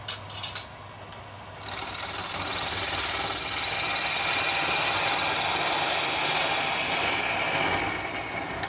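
Wood lathe running with a steady hum while a flat turning tool cuts across the end face of the spinning wood blank. The cutting is a loud, rough scraping noise that starts about one and a half seconds in and stops just before the end.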